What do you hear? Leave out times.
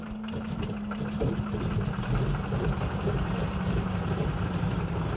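Noorduyn AT-16 Harvard Mk IIB's Pratt & Whitney R-1340 Wasp nine-cylinder radial engine being started.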